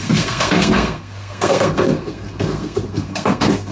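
Things being handled in a kitchen: a string of irregular short knocks, clatters and rustles.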